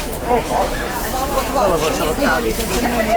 Narodni trg, Pula, Chorwacja - marketplace
produce market in Pula. place bustling with customers and vendors. (roland r-07)
Istarska županija, Hrvatska, 10 September 2021, ~12:00